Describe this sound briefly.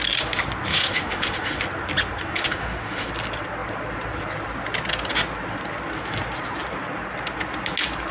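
Tough outer leaves being snapped and cut off an artichoke by gloved hands.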